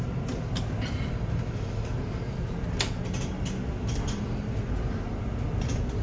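Low, steady drone of a double-decker bus's engine and road noise heard inside the upper deck while the bus drives along, with scattered short clicks and rattles.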